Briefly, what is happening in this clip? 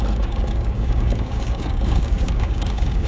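Pickup truck driving slowly over a rough dirt trail, heard from inside the cab.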